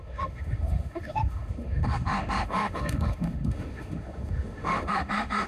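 Domestic geese honking in two quick runs of repeated calls, about one and a half seconds in and again about four and a half seconds in, with a single thump near the start of the first run.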